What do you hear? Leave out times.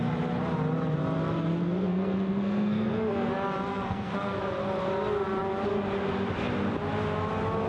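Several race car engines passing through a run of bends, one after another and overlapping. Their pitch sweeps down and back up as the cars lift off and accelerate again.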